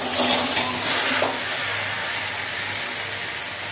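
A steel spoon gently stirring sugar-coated small gooseberries (amla) in a stainless steel pan over a low gas flame, as the sugar starts to melt. It makes a soft gritty scraping, busiest in the first second and a half, then settles to a faint steady hiss with one small click near the end.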